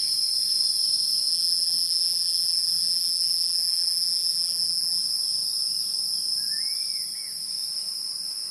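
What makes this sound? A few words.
insects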